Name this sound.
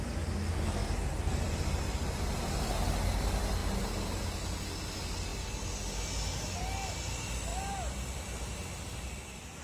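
bus engine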